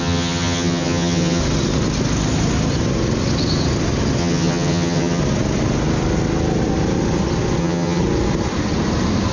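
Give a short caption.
Go-kart engine running hard under load.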